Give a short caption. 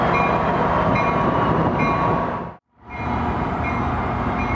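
Tri-Rail EMD GP49 diesel-electric locomotive running as it rolls into the station.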